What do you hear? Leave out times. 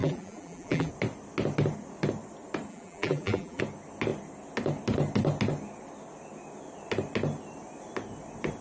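Chukar partridge pecking at a laptop screen: sharp, irregular beak taps, some single and some in quick flurries.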